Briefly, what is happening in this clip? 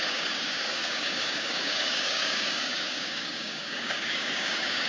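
Rough sea surf breaking and churning against a rocky shore: a continuous rushing wash.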